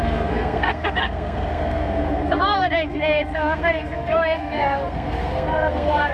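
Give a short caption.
Small outboard motor on an inflatable dinghy running steadily underway, with wind on the microphone.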